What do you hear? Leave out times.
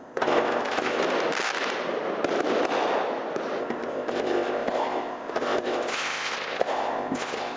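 Aerial fireworks shells bursting in a continuous barrage of bangs and crackling.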